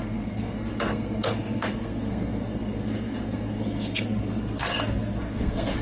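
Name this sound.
cooking pan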